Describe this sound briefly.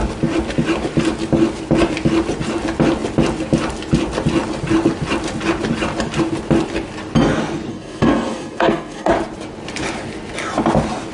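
Wooden spoon stirring and mashing thick sweet potato fufu dough in a metal saucepan, with repeated scraping and knocks of the spoon against the pan.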